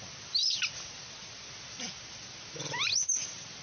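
Infant long-tailed macaque giving two high-pitched squeals. The first is short and falls in pitch about half a second in; the second, near the end, sweeps sharply upward and holds high for a moment.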